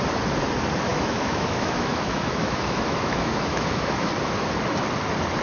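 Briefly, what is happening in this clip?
Fast-flowing river water rushing over a shallow rocky bed: a steady, unbroken wash of water noise.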